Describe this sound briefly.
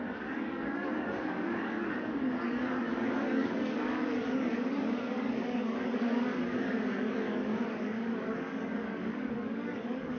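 A field of USAC midget race cars running flat out around a dirt oval, their four-cylinder racing engines blending into one wavering engine note.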